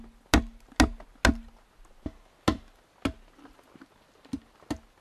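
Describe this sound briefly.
Machete chopping into green bamboo.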